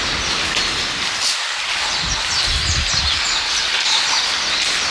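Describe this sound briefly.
Subtropical forest ambience.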